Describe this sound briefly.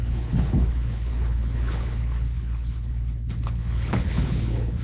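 Gi fabric rustling and bodies scuffing and shifting on foam grappling mats, with a few soft thumps, over a steady low hum.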